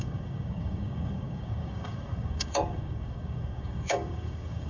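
Car AC compressor's electromagnetic clutch clicking in and out as 12 volts is applied to and removed from its coil: a sharp click right at the start, a quick double click near three seconds in, and another about four seconds in. The clicks show the clutch engaging, the sign that it is working properly.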